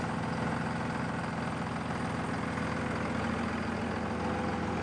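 Second-generation Dodge Ram's Cummins turbo-diesel idling steadily, with an even diesel clatter and no revving.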